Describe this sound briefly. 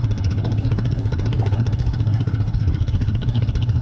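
Outrigger boat's engine running steadily at cruising speed, a fast, even low drone, with the rush of water along the hull.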